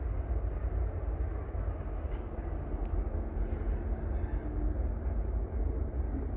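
Distant rail yard at work: a low, steady rumble of diesel locomotives with no sharp impacts or squeals standing out.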